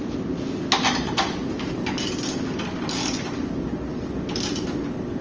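Tool working a hex nut tight on an end-feed terminal: metal clicks and scrapes, a cluster of sharp clicks about half a second in, then a few scattered clicks, over a steady low hum.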